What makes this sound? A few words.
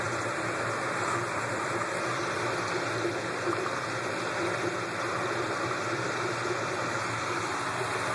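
running water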